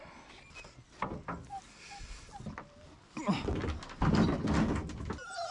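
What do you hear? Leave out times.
Beagles whining and yipping in a dog box.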